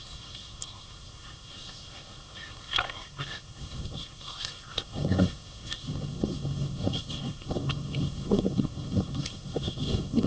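Distant voices of players talking on an open field, with one sharp click about two and a half seconds in. The voices grow busier in the second half.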